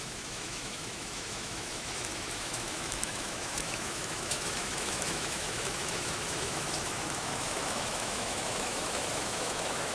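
Hailstones falling on a garden patio and beds: a faint, even patter with a few sharper ticks of single stones striking.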